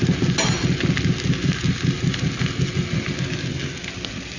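Egg-battered bread sandwich sizzling quietly in a nonstick frying pan, with faint crackling, fading slowly. A single sharp click about half a second in.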